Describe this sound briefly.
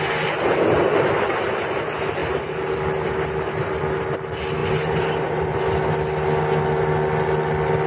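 Ultralight aircraft engine and propeller droning steadily at constant power.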